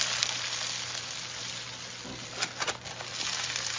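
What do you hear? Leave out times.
Floam, a slime packed with tiny foam beads, squeezed and kneaded by hand.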